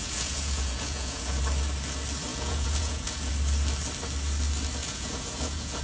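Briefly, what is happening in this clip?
Homemade white flare of potassium nitrate, sulfur and flake aluminium burning with a steady, even hiss.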